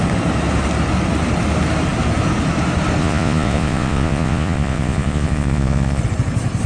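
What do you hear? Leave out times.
Diesel engines of UD Quester tanker trucks running as they pull through mud.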